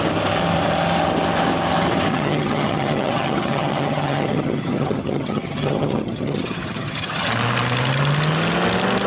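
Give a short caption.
Engines of lifted mud-bogging pickup trucks running and revving as the trucks move past. The engine pitch holds steady for stretches.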